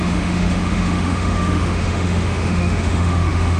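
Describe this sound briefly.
John Deere tractor engine running under way, heard from inside the cab.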